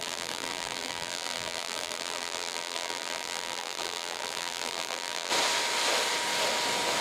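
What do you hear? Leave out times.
Kranzle 1152TST pressure washer spraying: the high-pressure jet hisses and spatters steadily as it rinses foam off a car's body, with a thin steady tone under the hiss.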